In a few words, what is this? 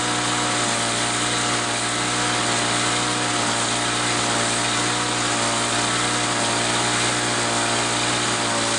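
lawn mower engine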